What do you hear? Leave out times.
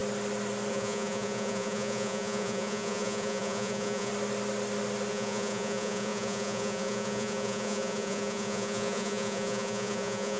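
A steady machine hum with a constant hiss, holding an even pitch throughout.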